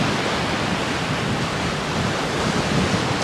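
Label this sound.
ocean waves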